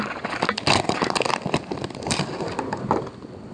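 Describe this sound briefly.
Foil Pokémon booster pack wrapper crinkling and tearing as it is pulled open by hand.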